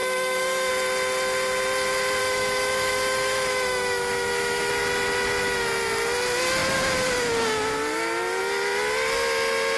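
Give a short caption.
Electric motors and propellers of a multirotor drone whining steadily, heard close up from the camera on the drone, with wind rushing over the microphone.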